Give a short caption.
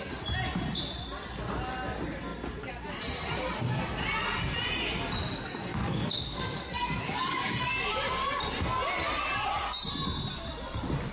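Live gym sound of a basketball game: a ball bouncing on the hardwood court, with indistinct voices of spectators and players echoing in the large hall.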